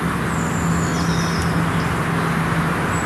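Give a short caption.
Outdoor background.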